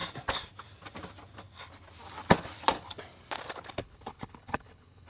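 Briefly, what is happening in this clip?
Knocks, clicks and scraping as a sewer-hose carrier tube is handled and fitted onto a scrap-steel bracket under a trailer.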